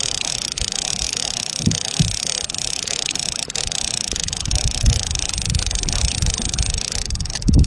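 Wind buffeting the microphone: an uneven low rumble under a steady hiss, with a louder knock near the end.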